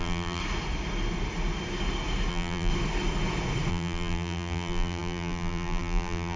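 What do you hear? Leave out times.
Aircraft turbine engines running on a carrier flight deck: a steady, loud rush with a high whine that slides slowly in pitch.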